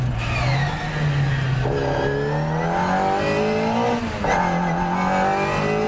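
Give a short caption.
Classic Mini's A-series four-cylinder engine heard from inside the cabin, driven hard on a hillclimb run. Its note climbs under full throttle and drops sharply at each gear change or lift for a corner, over and over.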